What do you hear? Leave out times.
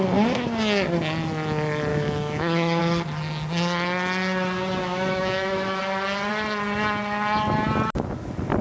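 Engine of a Volvo 900-series saloon rally car revving hard on a gravel stage, its pitch climbing and dropping through gear changes.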